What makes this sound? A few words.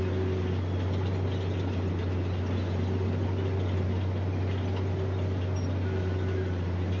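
bulldozer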